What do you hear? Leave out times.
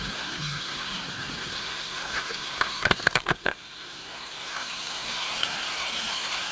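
K'NEX V6 engine model with a Roots-type supercharger running, its plastic gears, chains and rods making a steady rattling clatter.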